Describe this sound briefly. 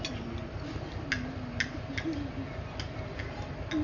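Forks and spoons clinking against ceramic plates while eating: a handful of sharp, irregularly spaced clicks. Under them run a steady low rumble and faint background voices.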